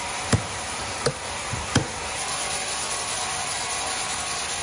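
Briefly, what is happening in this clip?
Sawmill machinery running steadily.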